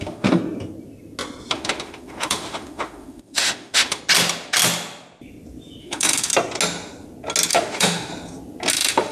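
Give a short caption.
Socket ratchet clicking in short runs, tightening the bolts that fasten a turbo hot-side pipe flange under the car.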